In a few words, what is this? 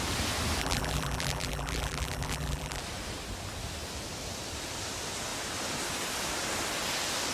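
ocean waves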